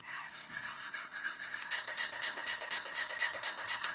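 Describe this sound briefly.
Battery-powered walking plush bunny toy running.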